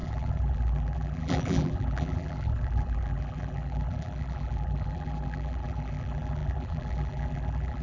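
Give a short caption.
CNG Peterbilt 520 McNeilus rear-load garbage truck running at the curb, a steady low engine hum with a whine from the hydraulics as the packer blade cycles.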